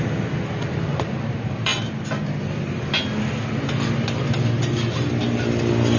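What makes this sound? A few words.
road traffic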